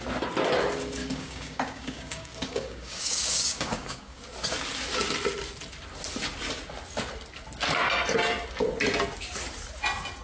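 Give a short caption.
Irregular scraping, knocking and clatter of hand tiling work as wall tiles and tools are handled and set against the wall.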